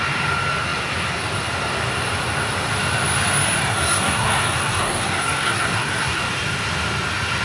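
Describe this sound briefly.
KC-135R Stratotankers' CFM56 turbofan engines running at taxi power: a steady high whine over a jet rush that swells now and then as the tankers roll past in line.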